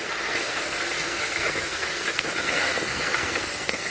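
Skis sliding over packed snow: a steady rushing hiss.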